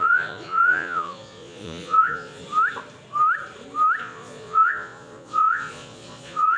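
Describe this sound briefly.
A person whistling short notes that rise and fall.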